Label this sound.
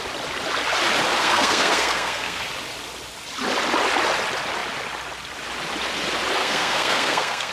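sea waves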